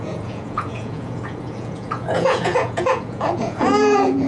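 A toddler babbling and giggling in short bursts, then a loud, long drawn-out vocal sound, a whine or cry, starting about three and a half seconds in.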